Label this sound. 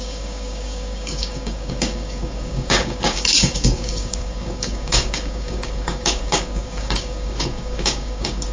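handling noise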